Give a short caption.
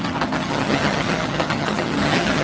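Norfolk Southern double-stack intermodal container train rolling past: a loud, steady rumble of the well cars with their wheels clicking over rail joints.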